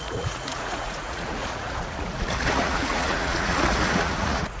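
Wind and bay water washing against a rocky shoreline, an even rushing noise that swells louder for about two seconds past the middle, then cuts off suddenly near the end.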